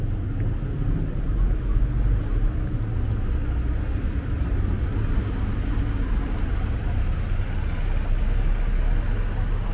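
Town-centre street traffic: a steady low rumble of vehicles, including a bus moving through the junction, with passers-by talking.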